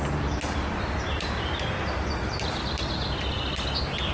Hambleden, Henley-on-Thames, UK - The Peace and Tranquility of Hambledon Graveyard
The wind was up, the Copper Beech was fluttering in the breeze and the Jackdaws nesting in the bell tower were chattering to their young. The St George flag of England was fluttering in its self-importance and its lanyard flapped and clacked in rhythmic accompaniment. Sony M10 Rode Videomic Pro X with custom fluffy.